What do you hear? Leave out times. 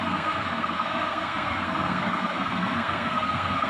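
Steady whirring drone of a running electric fan, with a constant high whine in it.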